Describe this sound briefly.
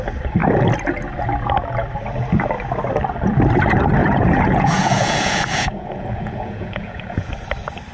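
Scuba diver breathing underwater.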